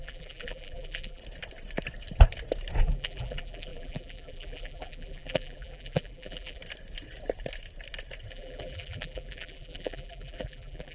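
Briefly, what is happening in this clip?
Underwater ambience picked up by a camera in a waterproof housing: a steady muffled hiss and hum with scattered sharp clicks and crackles throughout.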